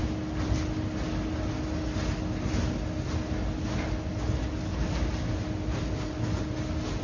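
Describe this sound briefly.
Freight train of fuel tank wagons rolling past: a steady low rumble with irregular clicks and knocks of the wheels over the track, under a steady hum.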